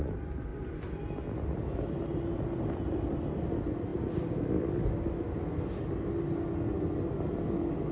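Steady hum and low rumble of room ventilation or air conditioning, with a steady droning tone coming in about two seconds in and a few faint knocks.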